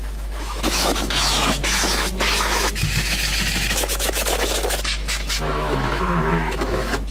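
Scrubbing and wiping car interior upholstery and floor mat with a sponge and cloth: repeated, irregular rubbing strokes.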